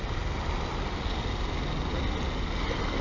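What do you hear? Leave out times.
Motorcycle engine running at low speed while filtering between cars in slow traffic, with steady road and traffic noise and a low rumble from surrounding vehicles.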